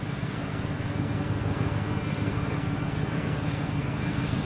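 Vehicle engine idling steadily with a low rumble.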